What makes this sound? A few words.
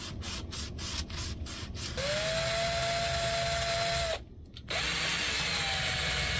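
cordless drill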